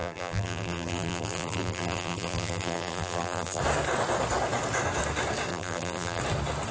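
Hornby Black Five OO gauge model steam locomotive with a DCC sound decoder running past close by: the decoder's steam-engine sound over the whirr of its motor and wheels on the rails. It grows louder toward the middle as it passes, with one sharp click.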